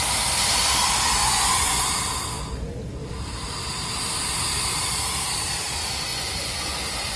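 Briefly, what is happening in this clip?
Air and spray hissing in and out of a blowhole-like opening in coastal lava rock, pushed by the surging surf, with the sea breaking around it. The hiss comes in long swells with short lulls between them.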